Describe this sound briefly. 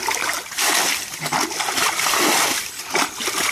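A plastic bucket bailing water from a shallow muddy ditch.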